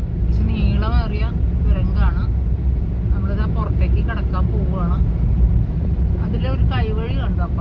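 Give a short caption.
Steady low road and engine rumble of a car driving through a road tunnel, heard from inside the cabin, with people talking at intervals.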